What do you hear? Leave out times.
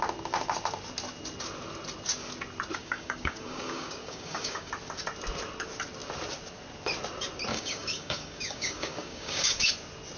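Blue French bulldog puppy's claws tapping and scrabbling on a bare wooden floor as it moves about.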